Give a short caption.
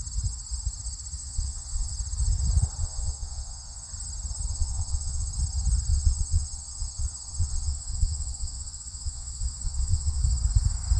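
Steady high-pitched chirring of insects in the grass.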